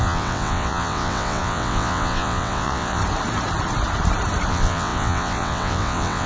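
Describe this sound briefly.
Water trickling and dripping down a moss-covered rock wall: a steady pattering hiss of many small drips and rivulets, with irregular low rumbles underneath.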